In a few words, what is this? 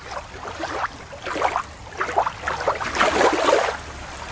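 water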